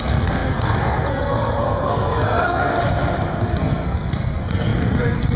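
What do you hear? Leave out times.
Basketball being dribbled and bounced on a gym's hardwood floor during a game, with players' indistinct voices and shouts.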